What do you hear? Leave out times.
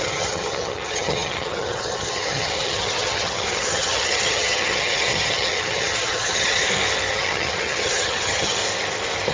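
Wooden spatula stirring and scraping chunky vegetables and masala around a nonstick kadai on a high gas flame, with the food sizzling and a few light knocks of the spatula against the pan.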